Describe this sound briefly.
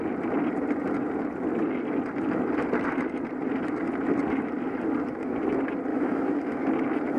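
Steady rush of wind and tyre noise while riding a bicycle, rising and falling a little with speed.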